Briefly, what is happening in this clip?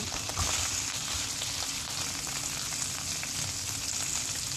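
Butter sizzling steadily in a nonstick pan as a spatula stirs, with sliced onions frying in it later on. A single sharp click sounds a little before the midpoint.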